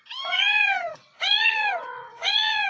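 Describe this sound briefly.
A cat meowing over and over.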